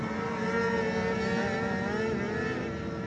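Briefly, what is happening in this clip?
Small engine of a mini youth ATV revving up and down over and over as it races around a dirt track.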